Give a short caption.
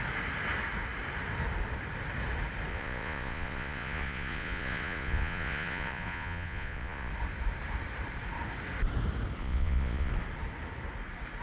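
Sea surf washing and breaking against a rocky shoreline, swelling and easing.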